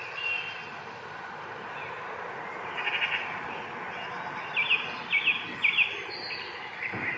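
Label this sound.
birds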